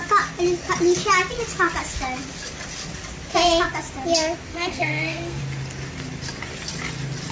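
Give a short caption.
Young children's high voices talking and exclaiming, with no clear words, over a faint steady low hum.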